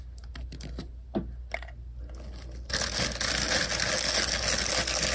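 A few light clicks as small gold glitter balls are handled and dropped into a jar, then from about three seconds in a steady rustling of the small bag they come in being handled.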